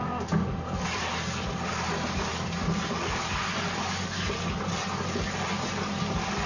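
Industrial twin-shaft shredder running, its cutter discs grinding and tearing up a whole red cabbage. The noise is dense and steady over a low motor hum, and grows fuller about half a second in.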